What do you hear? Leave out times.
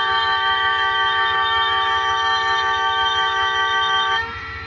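ZCU-30 diesel-electric locomotive with its diesel engine running in a low rumble.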